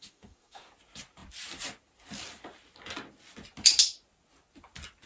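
Soft rustling of a dog harness being handled while a puppy takes treats, with one sharp double click of a training clicker about three and a half seconds in.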